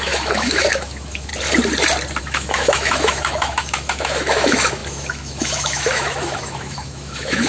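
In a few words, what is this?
wading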